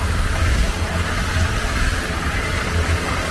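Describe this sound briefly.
Wind buffeting the microphone aboard a small river boat under way: a low, uneven rumble over the boat's steady running noise.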